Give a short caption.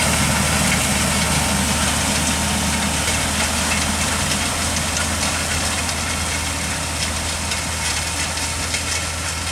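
Fendt 930 tractor's diesel engine running steadily as it pulls a Kverneland u-drill 6000 seed drill through tilled soil, with the drill working the ground.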